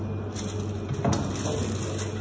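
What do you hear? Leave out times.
Bread knife sawing through a paper-wrapped crusty baguette, with paper rustling over a steady low hum.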